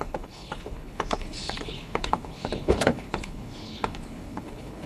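Someone climbing into a car through its open rear door: scattered light clicks and knocks from the door and body, the loudest about three seconds in.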